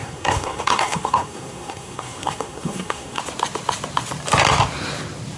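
Small hard objects being handled: a few sharp clicks and taps, then a run of light ticks, then a louder clatter just before four and a half seconds in.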